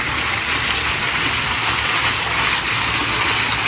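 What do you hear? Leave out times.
Steady rushing of water, with a faint low hum underneath.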